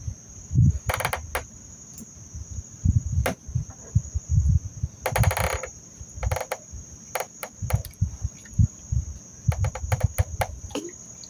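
Steady high-pitched drone of insects, with a few runs of sharp clicking and scattered low knocks and bumps, the loudest bump about half a second in.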